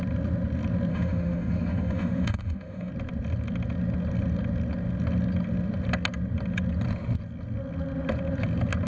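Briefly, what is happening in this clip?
Bicycle ride heard through a handlebar-mounted camera.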